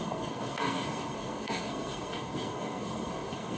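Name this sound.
cutlery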